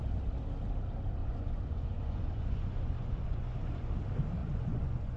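Small ferry boat's engine running steadily as the boat moves away from the breakwater, a continuous low rumble.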